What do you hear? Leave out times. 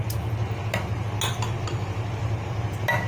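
A metal spoon clinking against a steel mixer jar and a bowl as spoonfuls of yogurt are scooped and tipped in: about six sharp clinks.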